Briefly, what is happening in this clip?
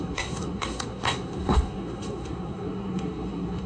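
Tarot deck shuffled by hand.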